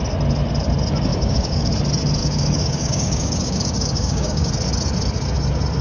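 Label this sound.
insects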